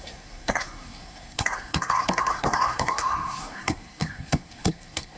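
Stone pestle pounding garlic cloves and red chilli powder in a stone mortar: a single knock about half a second in, then steady strikes about three a second, the earlier ones with a ringing clink.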